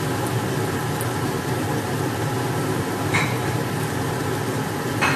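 Steady kitchen hum with two sharp clinks of cookware, one a little past halfway and one near the end.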